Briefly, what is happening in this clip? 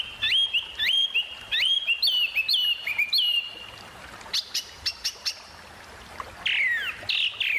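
Small songbird singing sharp, rapid 'tembakan' chirps from a masteran training recording.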